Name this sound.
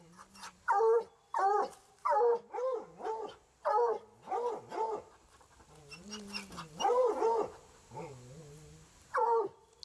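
dog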